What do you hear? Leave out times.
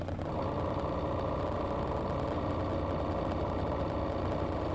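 Detroit Diesel Series 60 diesel engine of a 2002 MCI D4000 coach, heard from the rear seats while the bus drives.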